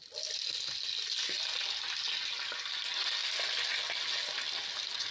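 Diced vinegar-marinated pork and onion sizzling loudly as it hits hot oil in a clay cazuela, starting about half a second in and holding steady, with a few light knocks of a spoon pushing the meat out of a plastic bowl.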